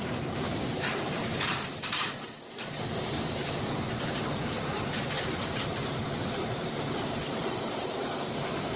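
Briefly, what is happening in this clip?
Welger small square baler working in the field with a Ritchie bale accumulator rattling along behind it: a steady machine hum under continuous metal clatter.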